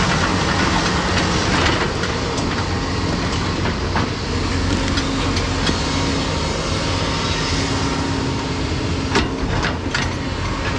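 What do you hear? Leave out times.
Caterpillar 336E excavator's diesel engine running steadily under load as its Bedrock rock rake drags through boulders.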